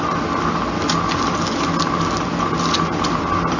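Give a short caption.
Paper and tulle being handled on a tabletop.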